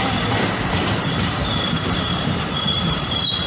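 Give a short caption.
Double-deck NJ Transit commuter train moving past the platform.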